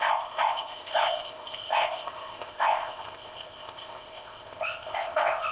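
Beagles baying as they run a rabbit: short barks with a bending pitch, a few spaced out, a lull of about two seconds in the middle, then quicker, overlapping barks near the end.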